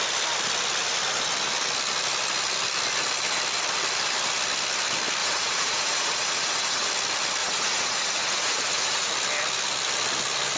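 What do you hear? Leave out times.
An engine running steadily with a low even hum under a loud, constant hiss.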